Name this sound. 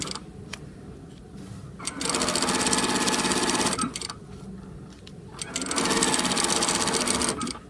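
sewing machine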